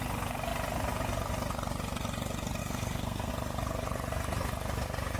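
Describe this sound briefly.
Tractor engine running steadily to drive a Jayant groundnut thresher, with the thresher's drum churning through the plants. The green, rubbery groundnut vines keep the thresher from getting up to speed.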